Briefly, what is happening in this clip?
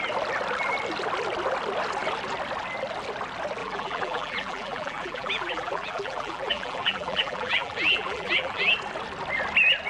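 Steadily flowing river water with birds chirping over it in short, high notes.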